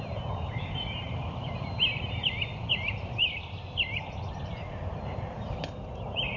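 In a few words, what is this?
bird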